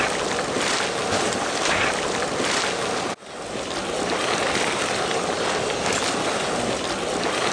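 Steady rushing hiss of steam vents and boiling hot springs in a geothermal field, dropping out for an instant about three seconds in.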